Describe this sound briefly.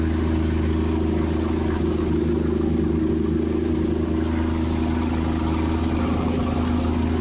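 Toyota Land Cruiser 80 engine running steadily as the truck drives off-road.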